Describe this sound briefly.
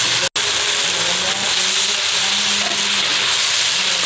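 Pineapple, peppers and pork rib pieces sizzling in a hot wok as a wooden spatula stirs and scrapes them, a steady frying hiss with repeated scraping strokes.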